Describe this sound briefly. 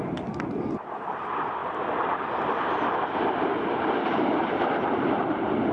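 Twin turbofan engines of a formation of MiG-29 fighters in a display pass.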